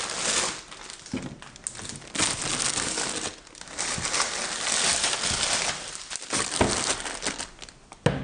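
A wooden roll-top bread bin's slatted lid sliding open, then a plastic bread bag crinkling as it is handled, with a few light knocks of wood.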